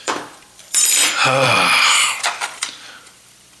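Small metal hand tools handled on a workbench: a sharp click, then about a second in a loud clattering metal clink with a high ringing, as steel tweezers are set down by the aluminium resin-vat frame, followed by two light ticks.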